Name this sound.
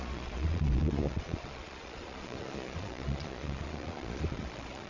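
wind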